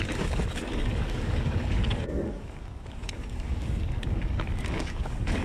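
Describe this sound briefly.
Mountain bike rolling fast over a dirt singletrack trail: tyre noise on dirt with short knocks and rattles from the bike over bumps, and wind rumbling on the microphone.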